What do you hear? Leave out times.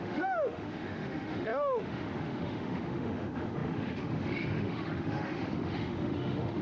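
Steady outdoor background noise on a camcorder microphone, with voices underneath.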